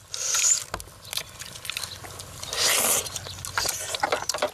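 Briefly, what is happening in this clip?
Irregular eating sounds: cooked duck eggs being cracked, peeled and chewed, with a spoon scraping in a coconut-shell bowl of chili dip.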